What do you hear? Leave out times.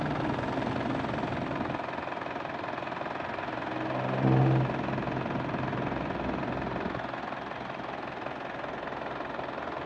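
Isuzu Panther diesel engine running steadily at idle with the radiator cap off, as during a coolant flush.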